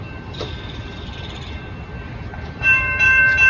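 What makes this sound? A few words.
crossing bell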